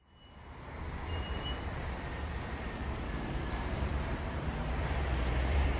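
City street ambience: a steady traffic rumble with a haze of road noise, fading in over the first second.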